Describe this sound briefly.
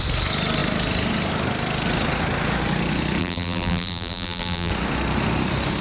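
Go-kart engine running under load, rising and falling in pitch as the kart drives through corners.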